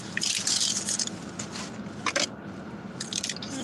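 Paper rustling and crinkling in short bursts as a paper takeout bag and a paper slip are handled, with a single sharp click about two and a half seconds in.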